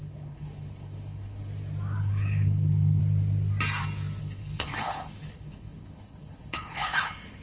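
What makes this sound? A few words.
wok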